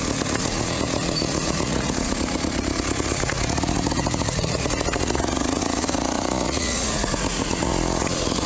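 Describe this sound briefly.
Off-road trail motorcycle engine running as the bike is ridden over a rough, rocky dirt track. The revs rise and fall again and again with the throttle.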